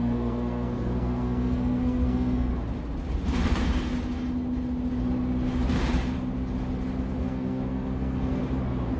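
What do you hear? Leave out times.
Alexander Dennis Enviro 200 (Dart SLF) single-deck bus running along, heard from inside the passenger saloon. The engine note falls and rises several times as the bus changes speed, with a few short knocks and rattles from the body.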